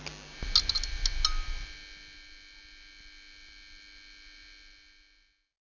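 A sharp hit, then a few clicks and a low rumble over the next two seconds, followed by a long ringing of several high tones that fades away and stops shortly before the end.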